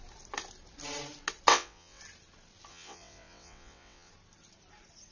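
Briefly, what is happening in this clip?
Hands mixing and kneading a stiff fruit-and-flour dough in a plastic bowl, with a few sharp clicks and knocks.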